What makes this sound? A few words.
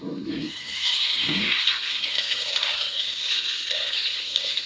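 sizzling meat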